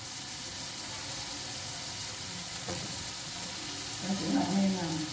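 Beef and onions sizzling steadily in a frying pan as they stir-fry, stirred with chopsticks.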